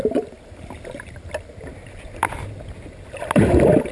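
Muffled water noise heard through an underwater camera: a low rumble with a few sharp clicks, then a louder rush of water with knocks near the end.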